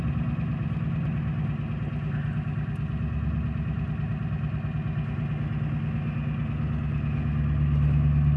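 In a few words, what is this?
diesel engine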